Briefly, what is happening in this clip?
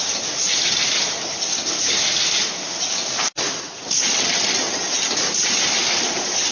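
Corrugated carton double-head stitching machine running.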